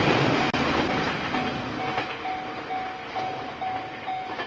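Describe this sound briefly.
JR West 115 series electric train passing close and running away down the line: the rush of its passing fades steadily while the wheels click over the rail joints more and more faintly.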